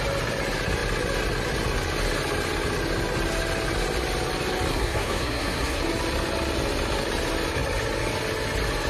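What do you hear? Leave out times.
Engine of a homemade walk-behind power tiller running steadily while the tiller works through dry ground.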